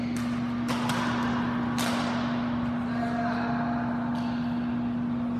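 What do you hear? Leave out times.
Badminton rackets striking a shuttlecock in rallies: sharp smacks at irregular intervals, several in quick succession at times.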